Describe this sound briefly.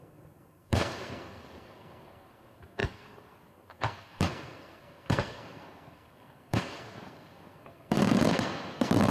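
Aerial fireworks shells bursting.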